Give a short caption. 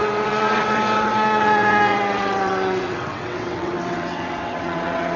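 Electric motor and propeller of a 59-inch RC biplane in flight: a steady whine that rises and falls in pitch several times as the throttle changes and the plane passes.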